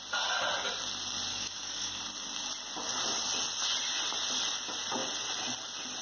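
Chicken pieces in a thick masala sizzling in a metal kadai as they are stirred and scraped around the pan with a spatula.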